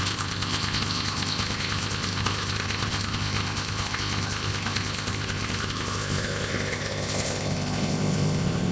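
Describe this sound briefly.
Early-1960s Chevrolet 327 V8 with 11:1 compression and three two-barrel carburettors, in a 1923 Model T roadster pickup hot rod, running at a low idle with a loud, steady exhaust note as the car rolls slowly.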